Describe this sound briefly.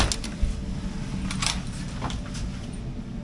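Cabin door being opened and handled.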